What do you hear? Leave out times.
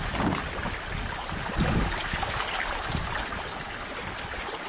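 River water rushing steadily, with wind gusting on the microphone.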